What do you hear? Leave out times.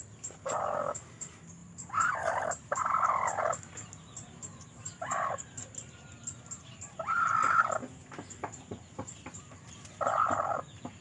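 Broody speckled hen on her nest squawking and clucking as a hand reaches under her for the eggs.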